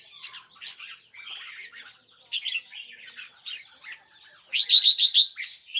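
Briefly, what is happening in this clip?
Red-whiskered bulbul calling almost without pause: quick chirps and chattering notes, with four loud, harsh kekek bursts, the excited call given with its wing display.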